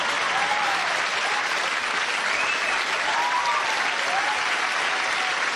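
Studio audience applauding steadily, the applause starting abruptly and holding at an even level, with a few faint voices calling out through it.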